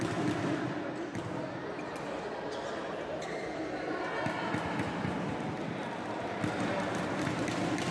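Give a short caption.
Repeated sharp hits of badminton rackets on the shuttlecock, echoing in a large sports hall, over a steady murmur of voices.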